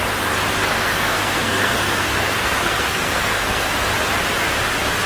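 Steady hiss of background noise with a low hum underneath, unchanging throughout.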